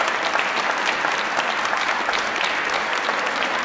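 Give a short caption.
Audience applauding.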